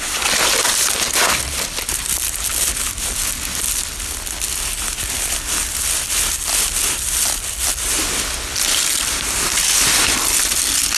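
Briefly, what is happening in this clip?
Dry oak leaves, fern fronds and spruce twigs rustling and crinkling as they are handled and tucked into a Christmas wreath by hand.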